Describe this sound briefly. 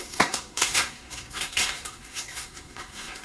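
Paper-and-card retail packaging being torn open and crumpled by hand: an irregular run of crackles and rips.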